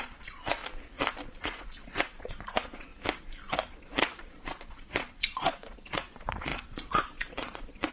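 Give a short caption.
Close-up biting, crunching and chewing of a frozen yellow passion-fruit treat.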